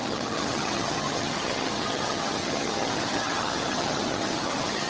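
Fountain with a tall central water jet and a ring of smaller jets splashing into its basin: a steady, even rush of falling water.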